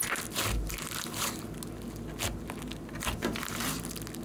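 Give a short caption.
Hands stretching, pressing and kneading a thick, fluffy slime, with quick sharp crackles and pops as air pockets in it burst.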